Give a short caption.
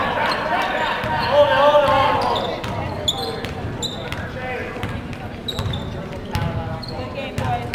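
Basketball game sounds on a gym floor: a ball bouncing and sharp knocks, with crowd voices and shouts.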